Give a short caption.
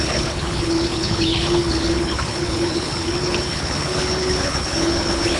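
Insects buzzing: a steady high-pitched whine that breaks off briefly a few times, over a lower wavering buzz.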